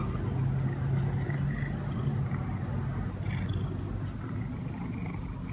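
Domestic cat purring close to the microphone, a steady low rumble.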